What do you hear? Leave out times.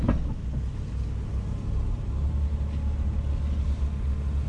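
Jeep Cherokee engine and drivetrain running steadily under the load of a towed log on a log arch, heard from inside the cab.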